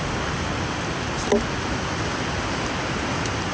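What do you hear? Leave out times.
Steady hiss of wind and ocean surf.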